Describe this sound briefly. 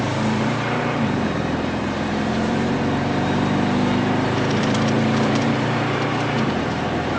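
Car engine and road noise heard from inside the cabin while driving.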